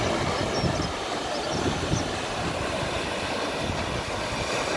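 Outdoor wind rumbling unevenly on the microphone over a steady hiss of surf breaking on the beach below.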